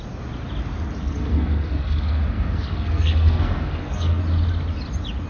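Outdoor ambience: a low steady rumble that swells through the middle, with a bird's short, high, downward-sweeping chirp repeated about once a second from about three seconds in.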